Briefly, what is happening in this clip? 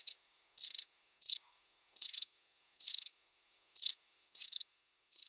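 Long-tailed tits calling.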